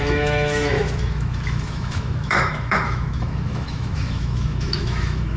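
A cow mooing: one call about a second long near the start and a fainter one near the end, with two sharp metallic clanks about two and a half seconds in.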